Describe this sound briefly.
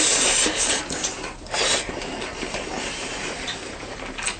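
Close-up eating sounds at a meal of rice and dal: short bursts of crackly, rustling noise from food being mixed and chewed, with a couple of sharp clicks.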